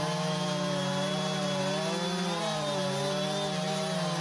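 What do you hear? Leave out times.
Two-stroke Husqvarna chainsaw held at full throttle while cutting through a large log with a 20-inch 3/8 chain. The engine pitch repeatedly sags and recovers as the chain loads up in the cut.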